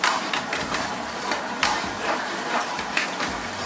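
Metal ladle scraping and knocking against a steel pan, irregularly two or three times a second, as a thick fish gravy is stirred, over a steady hiss.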